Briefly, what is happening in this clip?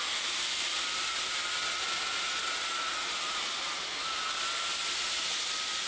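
Bosch BCS612GB cordless stick vacuum switching on.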